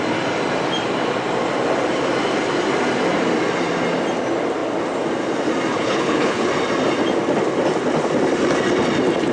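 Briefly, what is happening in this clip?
MBTA commuter train's bilevel passenger coaches rolling past.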